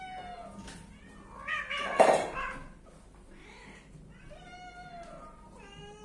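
Female cats in heat yowling: a series of long, drawn-out calls, the loudest a harsh screech about one and a half seconds in, followed by further calls near the end.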